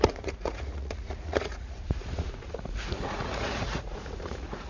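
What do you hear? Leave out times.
Screwdriver and plastic dash trim being handled.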